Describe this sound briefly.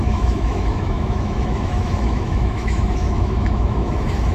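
Steady low rumble of indoor pool-room machinery, with a few constant hum tones on top.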